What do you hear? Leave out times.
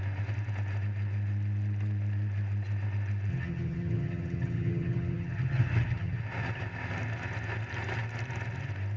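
Off-road race vehicle's engine running hard at high, nearly steady revs, heard from inside the caged cab over the rattle and road noise of driving fast on dirt.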